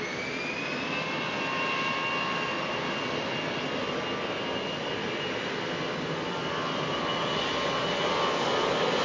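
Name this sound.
jet airliner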